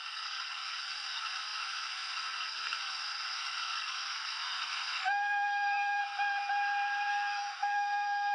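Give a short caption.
Youchoos Zimo sound decoder in a Dapol SECR Wainwright D class OO model locomotive, playing through its tender speaker.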